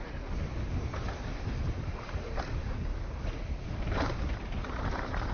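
Wind buffeting an action camera's microphone on a fast mountain-bike descent, over the rumble of tyres rolling on a dirt trail. A few sharp knocks and rattles come from the Commencal Meta AM 29 bike hitting bumps, the loudest about two and a half and four seconds in.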